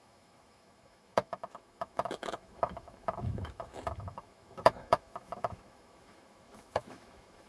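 Handling and movement noise close to the microphone: a cluster of short, sharp clicks and knocks from about one and a half seconds in, with a brief low rumble in the middle, then a few more clicks near the end.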